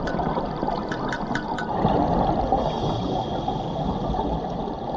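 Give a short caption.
Underwater sound of a scuba diver's regulator.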